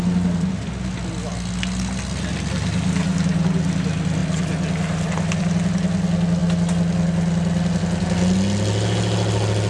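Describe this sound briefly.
Off-road Range Rover Classic engine running under load on a muddy climb, the revs rising and falling as the throttle is worked.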